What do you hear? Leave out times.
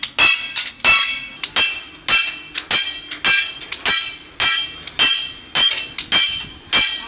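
Sledgehammer blows on a Tata truck leaf-spring leaf laid across a steel block, re-arching the spring.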